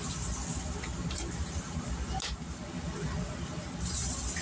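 Two sharp clicks, then granulated garlic shaken from a plastic spice shaker into a small glass bowl, heard as a short granular hiss about three and a half seconds in.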